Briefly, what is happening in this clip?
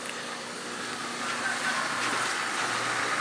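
A motor running with a steady hum and hiss that grows slowly louder.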